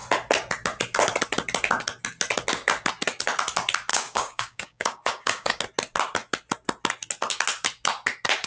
Sound effects > Human sounds and actions
Clapping (2 people) Original
clapping-sounds, clappingsounds, clapping, claps, clap, hand-clapping, applause